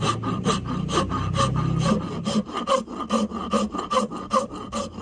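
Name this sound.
hand file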